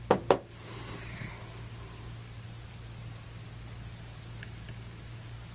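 Two quick knocks, about a fifth of a second apart, as small metal motors are handled and set down on a tabletop, followed by a soft handling rustle. A steady low hum runs underneath.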